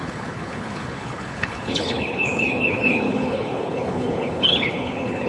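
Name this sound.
stream and bird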